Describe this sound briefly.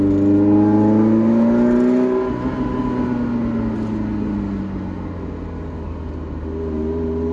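Ferrari Mondial 3.2's V8 with a custom exhaust, heard from inside the cabin while driving.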